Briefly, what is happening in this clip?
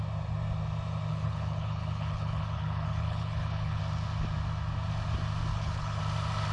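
Tractor engine running at a steady speed: an even, low drone with no change in pitch.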